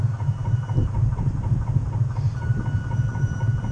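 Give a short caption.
Radio-controlled model boat's onboard drive running steadily, a fast low throb heard from on deck.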